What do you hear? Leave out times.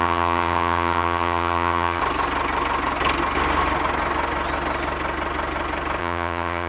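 Small tractor engine running steadily.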